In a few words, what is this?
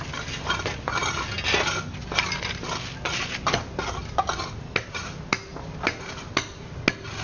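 clinking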